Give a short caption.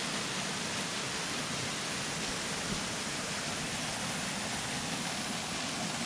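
Steady rushing of a stream's flowing water.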